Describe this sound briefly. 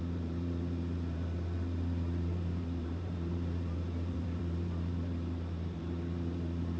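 Cabin drone of a de Havilland Canada DHC-6-300 Twin Otter's two Pratt & Whitney PT6A turboprops in the climb: a loud, steady low propeller hum.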